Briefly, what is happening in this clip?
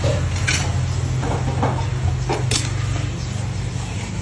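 Light clicks and taps of a moka pot being handled and assembled, a paper filter laid onto its basket of ground coffee.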